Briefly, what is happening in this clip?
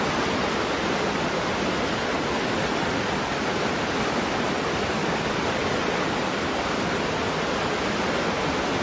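Small waterfall pouring into a rocky pool: a steady, loud rush of falling water.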